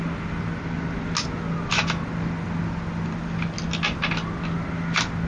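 A dozen or so sharp metallic clicks and clacks of a DPMS AR-15 rifle being handled on its bipod, bunched about a second in and again around three and a half seconds in.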